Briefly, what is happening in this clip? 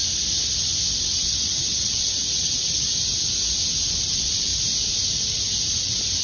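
A chorus of cicadas singing, a loud, steady, high-pitched buzzing hiss.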